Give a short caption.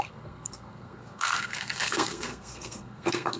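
A plastic gachapon capsule being twisted and pulled open by hand and a toy figure unwrapped from its packaging.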